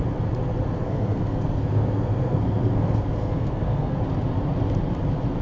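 A car driving along a paved road, heard from inside the cabin: a steady low hum of engine and tyre noise.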